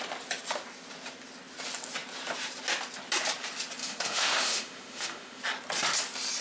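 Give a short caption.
Cardboard box and polystyrene foam packing being handled and pulled out: irregular rustling and scraping, with a few louder scrapes.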